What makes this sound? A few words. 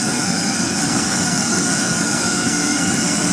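machinery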